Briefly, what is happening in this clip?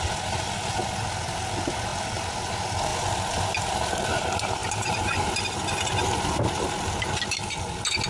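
Spicy sausage meat frying in a stainless steel pot, sizzling steadily.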